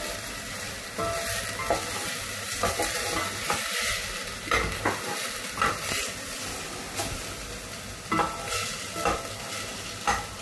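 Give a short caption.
Onions frying and sizzling in a pan while being stirred, with a utensil clinking and scraping against the pan at irregular intervals.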